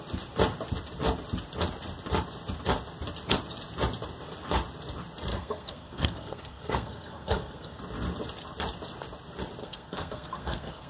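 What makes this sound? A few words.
Lego gears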